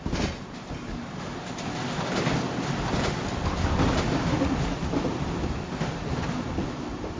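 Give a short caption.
Airport baggage conveyor carrying a checked bag in a tray.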